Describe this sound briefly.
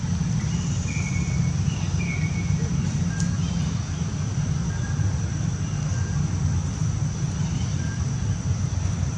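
Outdoor ambience: a steady high insect drone runs throughout, with short high chirps now and then, over a low hum.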